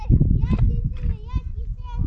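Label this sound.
shovel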